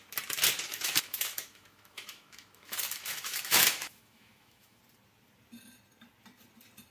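Clear plastic flower sleeve and tissue paper crinkling as a bouquet is unwrapped by hand, in two loud bursts, one in the first second and a half and another about three to four seconds in. After that, only a few faint light clicks.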